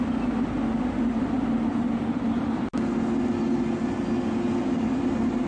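Steady low rumble and hum of an Indian Railways double-decker passenger train, with a faint steady tone joining halfway through and the sound cutting out for an instant about three seconds in.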